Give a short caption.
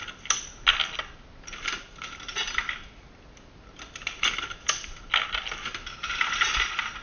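Dillon SL900 progressive shotshell reloading press being cycled.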